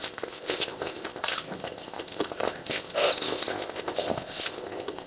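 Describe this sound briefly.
Close-miked eating sounds: biting into a soft, cream-filled matcha cake and chewing it, with many irregular mouth clicks and smacks.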